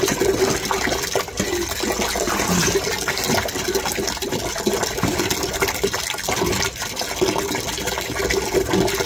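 Wet, soapy squelching and splashing as hands scrub shampoo lather into a wet Rottweiler's coat, a steady watery sound with many small crackles.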